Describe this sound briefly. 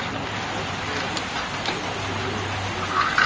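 Steady rain falling on a wet concrete driveway, with a few sharp taps.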